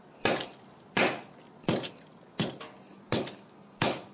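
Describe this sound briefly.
Wooden-handled hammer smashing a cheap mobile phone on pebbled concrete, with glass cracking and shattering; a few blows early on.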